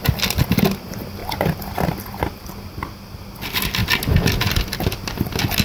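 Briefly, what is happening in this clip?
An English cream golden retriever eating dry kibble from a plastic slow-feeder bowl: irregular crunching and chomping, with kibble and teeth clicking against the plastic.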